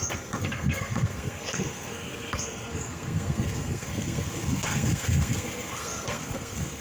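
A basketball bouncing now and then on an outdoor court, giving a few sharp, irregular thuds over a low rumble. Short high rising chirps repeat through it.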